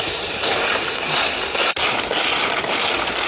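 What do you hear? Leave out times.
Chili paste sizzling in a metal wok.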